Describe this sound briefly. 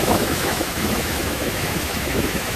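Wind buffeting the microphone and water rushing and splashing past the hulls of an F31 trimaran sailing in a breeze, with a few short creaks from the double-reefed mainsail.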